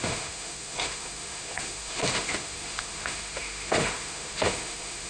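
Savannah monitor hunting crickets in a plastic enclosure: about ten sharp, irregular clicks and taps, several of them loud, as the lizard moves and snaps at the crickets against the plastic floor and walls.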